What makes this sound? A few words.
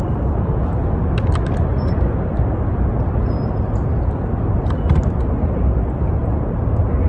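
ambient noise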